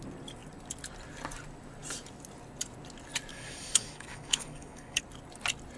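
Close-up eating sounds: chewing and gnawing meat off pork bones, with scattered sharp clicks and taps of chopsticks and spoons against plastic takeout containers. A faint steady hum runs underneath.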